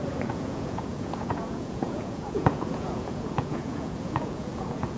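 Scattered sharp taps and knocks from play on an outdoor volleyball court, with players' footsteps and ball contacts, over a low steady background. The loudest knock comes about two and a half seconds in.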